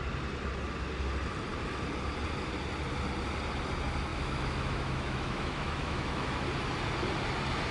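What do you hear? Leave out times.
MAN Lion's City A22 Euro 6 city bus's diesel engine running as the bus drives slowly and moves off: a steady low drone.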